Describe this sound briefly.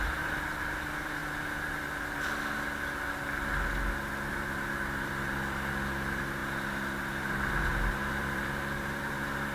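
Engine and road noise of a moving open-sided passenger truck, heard through an action camera's closed waterproof housing.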